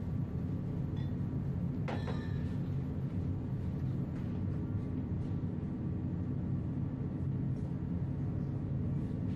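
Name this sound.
glass bottle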